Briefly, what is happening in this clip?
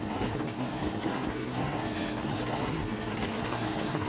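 Boat under way on open water: a steady rush of wind and water noise.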